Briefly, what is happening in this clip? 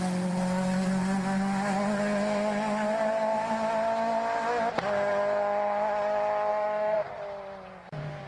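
Rally cars at full speed on a stage, one after another, including a Renault 5 GT Turbo and a Porsche 911: engines held at high revs with gear changes as each car passes.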